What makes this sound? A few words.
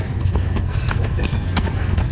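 footsteps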